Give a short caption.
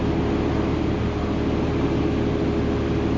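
Steady machine hum with an even hiss, holding the same level throughout.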